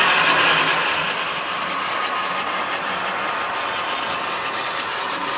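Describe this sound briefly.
HO-scale model train, an MTH Clinchfield Challenger steam locomotive with passenger cars, running past: a steady whirring of the motor and of wheels on the rails.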